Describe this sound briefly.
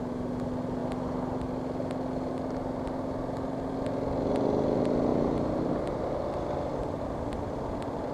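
A motorcycle engine running on the move, with a steady hum of wind and road noise.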